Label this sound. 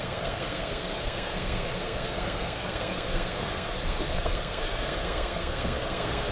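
ambience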